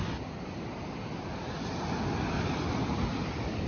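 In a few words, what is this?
surf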